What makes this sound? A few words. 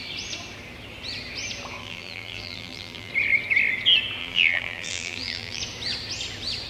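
bird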